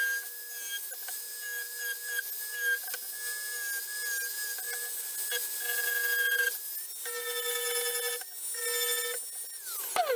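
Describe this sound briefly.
Dremel rotary tool with a sanding drum running at high speed, a steady whine as it sands and rounds over the edges of small pine intarsia pieces.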